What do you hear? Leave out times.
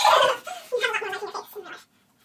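Girls' high-pitched, squeaky voices in short bursts with pitch sliding up and down, cat-like but without clear words.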